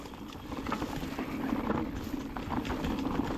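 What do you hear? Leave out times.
Mountain bike rolling down a rocky dirt trail: a steady rumble of tyres over gravel and stones, with constant small knocks and rattles from the bike.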